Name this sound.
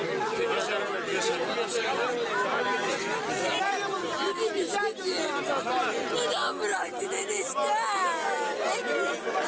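wailing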